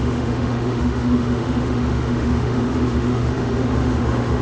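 Steady low mechanical hum of room air conditioning running, with one low tone held throughout.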